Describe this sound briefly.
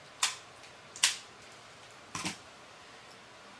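A few separate sharp plastic clicks as an Akedo figure is fitted onto its battle controller.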